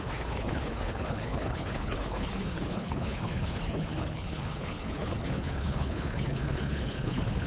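Motorcycle running at speed on a race track, its engine and wind noise blended into a dense, steady sound. A thin high whine joins about halfway through.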